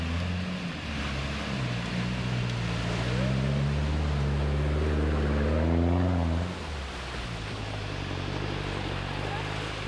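A 4WD's engine pulling an off-road camper trailer through a flowing river crossing, over the rush of the water; its note climbs and grows loudest as it passes close, then cuts away sharply about six seconds in to a quieter, steadier engine note as the rig climbs the track.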